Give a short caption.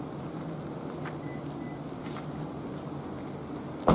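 Steady low outdoor rumble.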